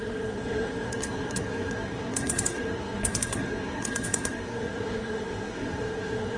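Micrometer ratchet stop clicking in four quick runs of two to five sharp clicks as the spindle is closed onto a turned metal part: the ratchet slipping once measuring pressure is reached. A steady hum runs underneath.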